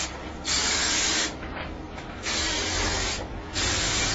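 Aerosol can of filler primer spraying in four short bursts, each under a second long, as a coat is laid onto a 3D-printed plastic speaker enclosure.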